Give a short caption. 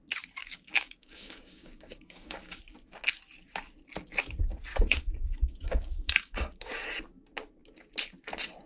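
Close-miked eating of sauce-coated Korean fried chicken: crisp crust crunching between the teeth, with wet chewing and sticky smacks in quick, irregular clicks.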